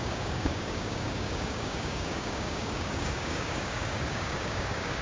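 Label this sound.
waterfall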